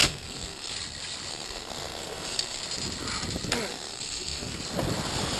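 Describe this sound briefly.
Steady rushing noise of wind and sea on an offshore fishing boat, picked up by a hat-mounted camera's microphone, with muffled voices now and then.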